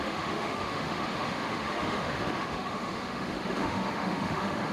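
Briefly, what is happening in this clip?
Steady road and tyre noise with the car's engine running, heard from inside the cabin at highway speed.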